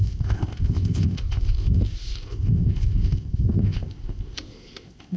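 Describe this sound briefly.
Indistinct talk over a steady low rumble, with scattered short clicks.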